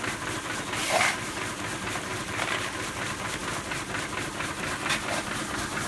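Machinery running: a steady rattling noise with a few brief louder surges.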